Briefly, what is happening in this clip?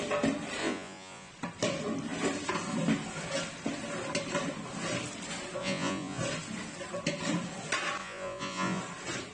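Long metal ladle stirring thick beef curry in a large aluminium cooking pot, scraping and knocking against the pot's sides and bottom in irregular clanks.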